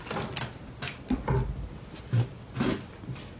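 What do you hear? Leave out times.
A few scattered light knocks and taps from objects handled on a work table.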